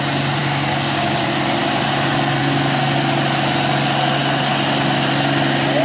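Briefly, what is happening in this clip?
International Harvester row-crop tractor engine running steadily under load as it pulls a weight-transfer sled, growing gradually louder as it nears.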